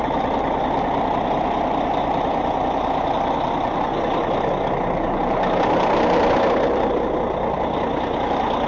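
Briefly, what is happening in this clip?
Caterpillar C15 straight-six diesel idling steadily in a Kenworth T600 soon after a cold start.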